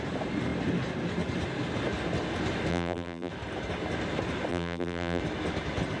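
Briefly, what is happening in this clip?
Freight train's mixed wagons (gondolas, tank cars and flatcars) rolling past: a loud, steady rumble of steel wheels on rail, with scattered sharp clacks as the wheels cross the rail joints.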